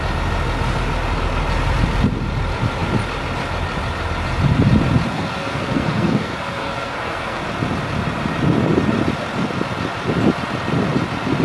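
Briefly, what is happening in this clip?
GMC C7500 digger derrick truck's engine running steadily to power the boom hydraulics while the boom is worked.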